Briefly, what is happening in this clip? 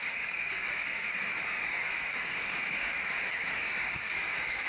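New York City subway train approaching out of a tunnel: rail and wheel noise growing steadily louder, with a high steady ringing on top.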